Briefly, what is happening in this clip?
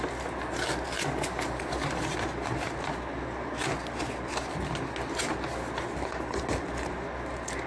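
Paper and tape being handled: scattered crinkles and small clicks as a taped envelope is worked open.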